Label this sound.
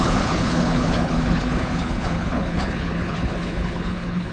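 dump truck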